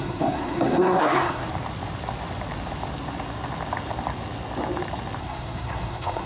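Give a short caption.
Soy sauce broth bubbling at a simmer in a stainless steel stockpot with a whole chicken in it, a steady liquid bubbling.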